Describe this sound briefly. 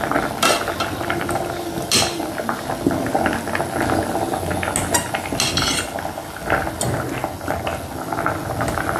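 Water at a rolling boil in a stainless steel saucepan with carrot pieces and broccoli stems cooking in it. Sharp metal clinks of a spoon against the pot come several times.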